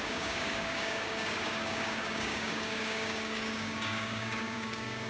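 Industrial cardboard baling line running: steady machine noise with several steady hums, and a deeper hum joining about four seconds in.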